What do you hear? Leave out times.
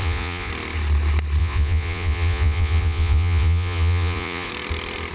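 Racing kart engine running hard through a lap, its pitch rising and falling as the driver accelerates and slows for corners, with heavy wind buffeting on the onboard microphone.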